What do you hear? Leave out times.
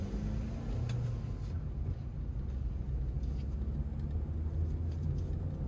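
Steady low rumble of a fuel-injected manual car's engine and tyres, heard from inside the cabin as the car rolls slowly.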